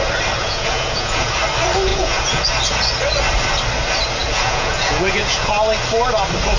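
Basketball game broadcast audio: steady arena crowd noise with a basketball bouncing on the court and a commentator's voice faint underneath.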